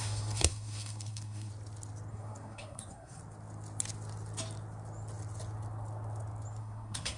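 Wood fire crackling and popping inside a small collapsible wood-burning camp stove, with one sharp pop about half a second in, over a low steady hum.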